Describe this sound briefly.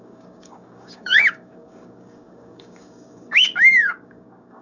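Cockatiel whistling.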